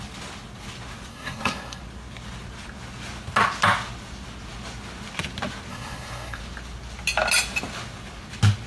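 Dishes and utensils clinking and knocking as they are handled, in scattered sharp knocks: a pair about three and a half seconds in and a quick cluster of three near the end, over a faint steady low hum.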